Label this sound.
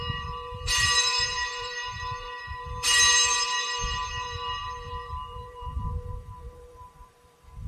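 bell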